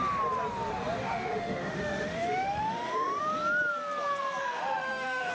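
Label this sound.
siren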